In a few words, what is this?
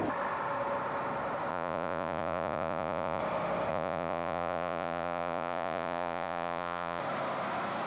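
truck engine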